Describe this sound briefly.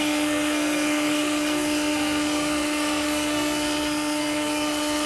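Hydraulic clothing baler's motor and pump running with a steady machine hum.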